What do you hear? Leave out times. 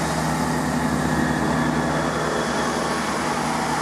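Class 165 Turbo diesel multiple unit running past and pulling away, its diesel engine drone fading as it goes. After an abrupt change, a Class 43 High Speed Train runs through at speed, engine and wheel-on-rail noise building and staying loud.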